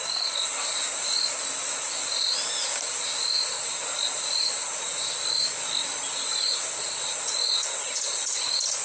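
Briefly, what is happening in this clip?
Insects calling: a steady high-pitched drone.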